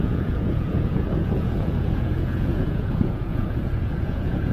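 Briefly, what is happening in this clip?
Yamaha FZ motorcycle on the move, its single-cylinder engine running steadily under road and wind noise.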